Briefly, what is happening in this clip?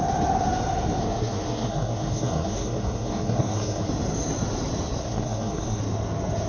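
Mumbai suburban EMU local train running past close by, its coaches rumbling over the track with a faint wheel squeal that slowly falls in pitch.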